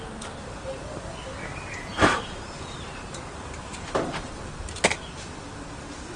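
A few sharp taps and knocks from a cardboard cutout being handled over and lifted off a lit cast-iron gas burner and set down on a rubber mat. The loudest knock comes about one and a half seconds in, and two smaller ones follow about two and three seconds later.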